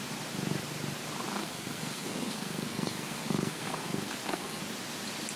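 Long-haired cat purring faintly, the low purr swelling and fading with its breaths. A few faint clicks near the end.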